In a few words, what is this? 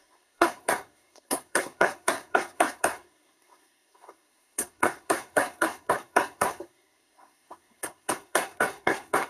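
mallet and chisel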